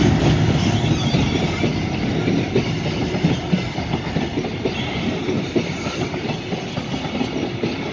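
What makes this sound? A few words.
freight train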